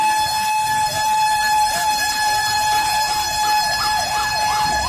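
Fire truck sirens: a steady held tone, then from about three seconds in a warbling siren that rises and falls ever faster and louder.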